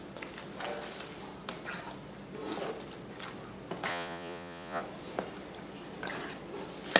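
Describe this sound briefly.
Spoon stirring a wet mixture of minced pork and raw egg in a stainless steel bowl.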